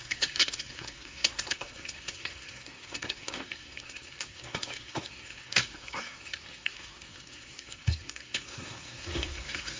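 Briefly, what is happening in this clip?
Eggs frying in oil in a non-stick frying pan.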